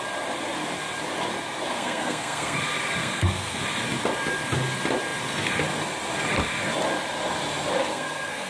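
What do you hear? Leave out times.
Stick vacuum cleaner running steadily with a thin high whine, dotted with frequent light knocks and clicks as it is pushed over a tiled floor.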